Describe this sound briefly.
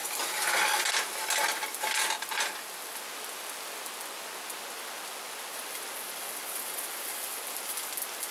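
Pancake batter sizzling softly and steadily in a hot nonstick frying pan.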